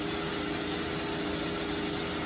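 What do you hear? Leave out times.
Four-spindle CNC nesting router running as it works a melamine-faced board: a steady spindle hum with a strong single tone under a wide hiss of the dust extraction and cutting.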